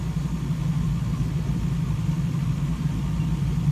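Steady low hum of background room noise, even and unchanging, with nothing else happening.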